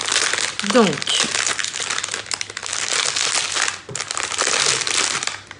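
Clear plastic packet of diamond-painting drills crinkling as it is handled and pressed flat on a table, with loose drills spilled inside it. The crackling is fairly continuous, in many small bursts.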